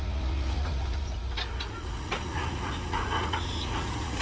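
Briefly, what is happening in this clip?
JCB 3DX backhoe loader's diesel engine running steadily while the backhoe digs soil.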